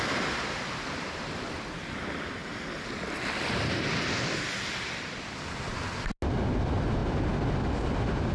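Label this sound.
ocean waves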